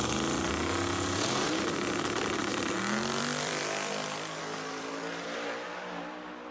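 Drag racing car launching and accelerating hard down the strip, its engine pitch climbing, dropping once about three seconds in at a gear change and climbing again. It then fades as the car moves away down the track.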